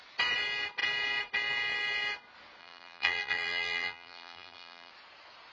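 Car horn honking five times: three blasts in quick succession, the third held longest, then two more after a short pause.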